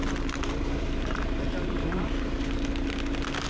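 Mercedes-Benz Citaro Facelift city bus running: a steady engine drone with a constant hum over a low rumble, and a few brief clicks and rattles.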